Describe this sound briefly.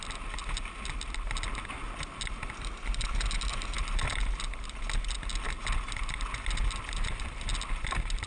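Mountain bike rolling over a packed-dirt trail: tyres on dirt under a steady low wind rumble on the microphone, with frequent short rattles and knocks as the bike runs over bumps.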